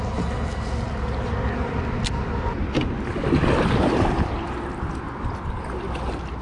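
Kayak paddle strokes: the blade dipping and swishing through the water beside a plastic fishing kayak, the splashing swelling about halfway through. A few sharp clicks come in the first half.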